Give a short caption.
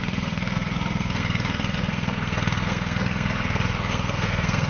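Small engine of a walk-behind rice transplanter running steadily while it plants seedlings.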